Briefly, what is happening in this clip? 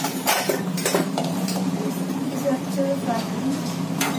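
Metal spoon stirring and scraping dry besan and semolina in a stainless-steel bowl, with scattered clinks of spoon on steel, over a steady low hum.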